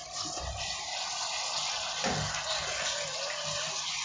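Golgappa puri deep-frying in hot ghee in a kadai: a steady, quiet sizzle as the puffed puri cooks, with a light tick of the steel slotted spoon about two seconds in.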